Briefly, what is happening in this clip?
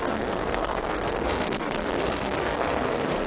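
Loud, steady wind rush buffeting the microphone from a moving vehicle, with engine and road noise underneath.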